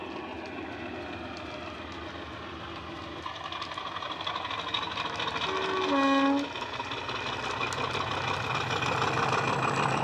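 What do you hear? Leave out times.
Hornby Class 50 model locomotive's DCC sound decoder playing a recorded Class 50 diesel engine through an EM2 speaker as the train passes.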